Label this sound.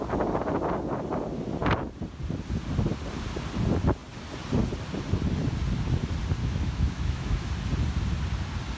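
river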